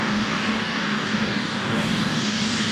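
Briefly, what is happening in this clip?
Boeing 777F freighter's GE90 jet engines at taxi power: a steady low hum with a thin high whine, slowly growing louder as the jet rolls nearer.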